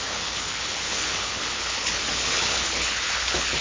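Cardboard box with a cat inside being dragged on a string across a tile floor, a steady scraping hiss with a few light knocks.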